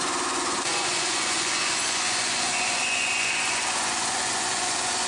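Sugar coating machine running with a steady hiss from its air-atomizing spray gun misting liquid into the stainless-steel coating pan. A humming tone under the hiss drops out about a second in.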